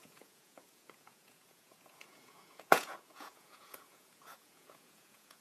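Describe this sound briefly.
Toy unboxing by hand.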